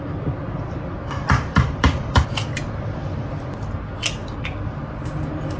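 An egg knocked several times in quick succession against the rim of a ceramic bowl to crack it, then chopsticks beating the egg in the bowl, clicking against its sides in a quick run near the end.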